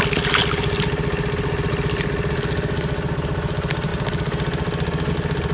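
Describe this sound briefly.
A boat's motor running steadily with an even low pulse and hum.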